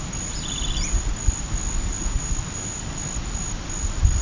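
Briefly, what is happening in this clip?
Steady high-pitched insect trill.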